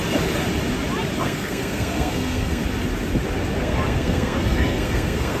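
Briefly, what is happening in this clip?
Passenger train running along the track, heard from a carriage window: a steady rumble of wheels on rails.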